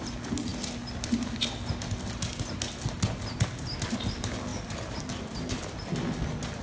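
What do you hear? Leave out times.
Hoofbeats of a ridden horse trotting on the sand footing of an indoor arena.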